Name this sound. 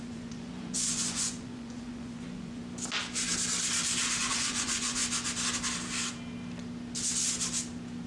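charcoal drawing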